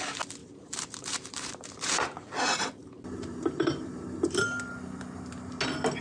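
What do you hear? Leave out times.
Chef's knife cutting crisp green chives on a cutting board.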